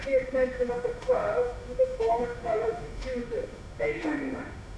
berlin, friedelstraße: das büro - the city, the country & me: looking tv
godard´s one plus one vs. das büro
the city, the country & me: september 2, 2010
Berlin, Germany, 2 September 2010, 02:27